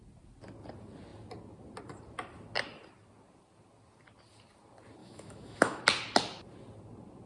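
Small plastic cosmetic tube and its cap being handled and opened: scattered light clicks and taps, then three sharp clicks in quick succession a little past the middle.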